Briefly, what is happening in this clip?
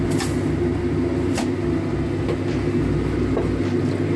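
Pork ribs simmering in broth in a wok over a steady low hum.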